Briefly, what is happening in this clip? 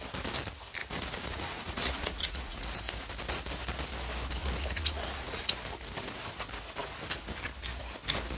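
Close-miked eating: chewing rice and crunching raw lettuce, with dense crackling clicks throughout.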